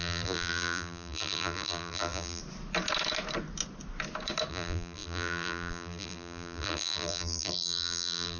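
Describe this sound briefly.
Scattered metal clicks and clinks of a small socket ratchet and bolts as an engine is bolted down to its new steel motor mount plate. The clicks come irregularly, with short quiet gaps between them.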